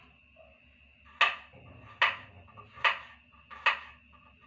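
Knife chopping garlic cloves on a small square cutting board: five sharp, evenly spaced chops, a little under a second apart, starting about one and a half seconds in.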